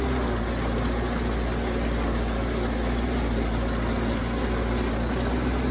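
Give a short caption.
Heavy diesel earthmoving machinery running.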